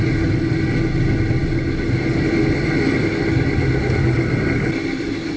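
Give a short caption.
Gleaner combine harvester running alongside with its unloading auger pouring grain into a grain cart: a steady mechanical hum and rush of grain.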